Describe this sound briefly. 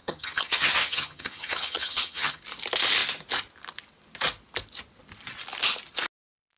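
Slime being squeezed and pressed by hand, giving runs of sharp pops and crackles.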